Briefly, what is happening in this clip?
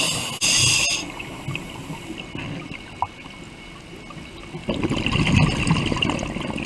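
Scuba diver breathing through a regulator underwater.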